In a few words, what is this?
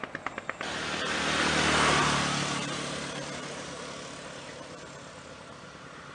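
engine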